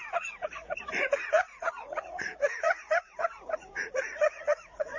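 Several people laughing in quick, high-pitched bursts that overlap and repeat throughout.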